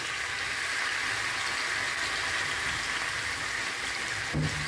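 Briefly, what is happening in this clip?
Pork shoulder steaks sizzling steadily as they fry in hot olive oil in a frying pan, with a few brief knocks.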